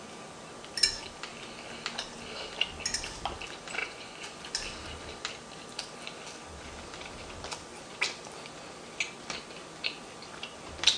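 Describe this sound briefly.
Close-miked chewing and lip-smacking on soft turkey wing meat and mashed potatoes, with irregular short wet smacks and the odd click of a fork against the platter.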